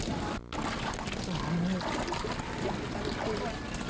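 Water splashing and sloshing, with many short splashy clicks, under people talking.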